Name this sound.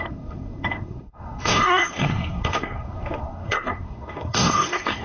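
rifle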